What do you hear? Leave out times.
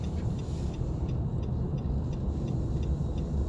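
Car driving on snow-covered road, heard from inside the cabin: a steady low rumble of engine and tyres, with a few faint clicks.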